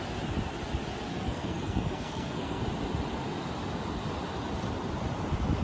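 Ocean surf washing in on a sandy beach, a continuous wash of wave noise, with gusts of wind rumbling on the microphone.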